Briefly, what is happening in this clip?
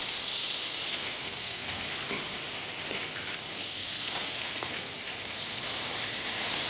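Pieces of pomfret sizzling steadily as they fry in hot oil in a wok.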